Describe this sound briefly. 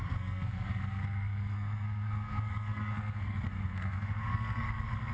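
Snowmobile engine running at speed along a snowy trail.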